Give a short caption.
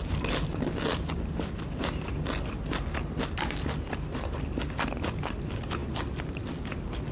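Close-miked biting and chewing of crispy battered fried food, starting with an onion ring.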